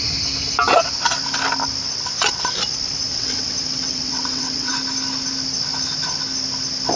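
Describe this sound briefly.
Night insects, crickets or katydids, calling in a steady high-pitched chorus.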